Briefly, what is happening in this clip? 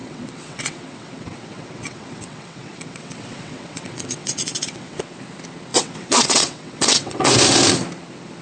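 Clicks and clatter of hand tools and metal parts being handled under a vehicle.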